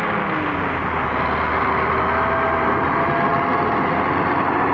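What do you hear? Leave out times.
Small diesel locomotive of a narrow-gauge beach train running with its engine note rising and falling, over a clattery rumble of the train moving along the track.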